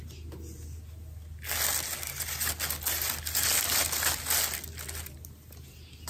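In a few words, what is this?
packaging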